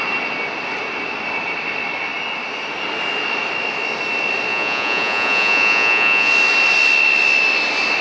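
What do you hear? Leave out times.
Hawker Siddeley Dominie T1 jet trainers' Bristol Siddeley Viper turbojets running as the aircraft taxi close by: a jet roar with a loud, steady high whine.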